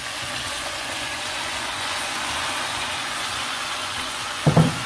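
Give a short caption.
Chopped vegetables for ratatouille sizzling steadily in oil in a pan.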